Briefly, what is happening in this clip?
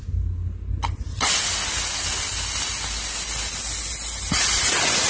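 Compressed air hissing hard out of the drain valve on the filter housing of a Bauer PE 100 TB breathing air compressor as it is blown down.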